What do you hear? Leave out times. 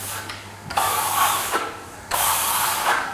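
Plastering trowel sweeping over lime-based marmorino plaster to polish it.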